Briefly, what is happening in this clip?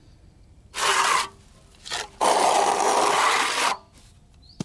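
A steel putty knife scrapes over a rough plaster wall, spreading renovation filler.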